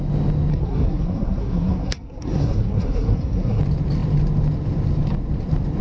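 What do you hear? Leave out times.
Airbus A319 airliner taxiing, heard from inside the cabin: a steady jet-engine and airframe rumble with a constant low hum.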